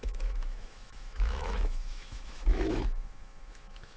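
Utility knife slitting the packing tape along a cardboard box's seam, with the box handled and bumped; there are two longer scraping rasps, about one and a half seconds in and again near three seconds.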